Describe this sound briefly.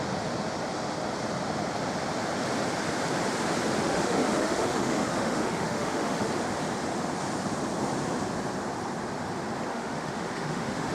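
The River Severn in tidal flood: choppy water rushing upstream behind the Severn Bore, with small waves washing along the bank, a steady rushing sound.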